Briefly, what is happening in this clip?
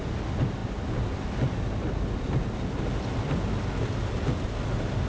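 Heavy rain and gusting tropical-storm wind heard from inside a car: a steady, dense low rumble of noise.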